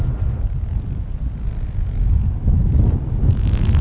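Wind buffeting the camera microphone in unpowered flight under a fabric wing: a steady low rumble, with a louder, hissier rush of air starting near the end as the pilot turns.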